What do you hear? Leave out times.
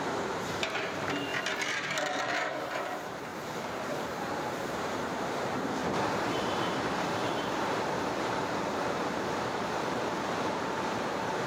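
Large aluminium pot of seasoned water at a steady rolling boil over a wood fire, giving a continuous rushing, bubbling noise.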